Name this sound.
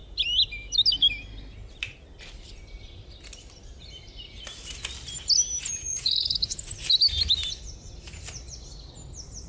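bird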